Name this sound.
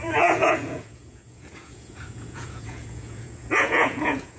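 dog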